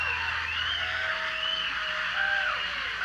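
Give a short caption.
Crowd noise between songs on a concert soundboard recording: scattered whistles and shouts from the audience over a hiss.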